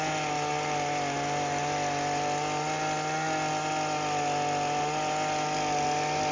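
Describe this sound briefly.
Maruyama 26cc two-stroke brush cutter engine being demonstrated.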